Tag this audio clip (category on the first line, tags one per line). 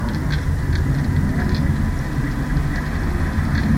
Soundscapes > Nature
artistic-intervention
data-to-sound
Dendrophone
natural-soundscape
nature
raspberry-pi
soundscape